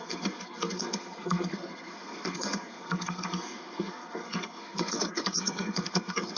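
Typing on a computer keyboard: irregular keystrokes coming in short runs with pauses between.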